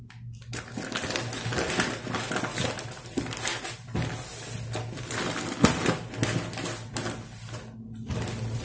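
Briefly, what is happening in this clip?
Plastic parcel wrapping and packing tape rustling and crinkling as they are pulled off a cardboard box by hand, in irregular crackles with a couple of short pauses.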